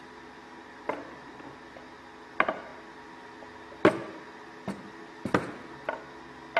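Solid walnut trays knocking against each other and on the wooden router table as they are stacked and lifted: about seven sharp wooden clacks, the loudest about four seconds in, over a steady background hum.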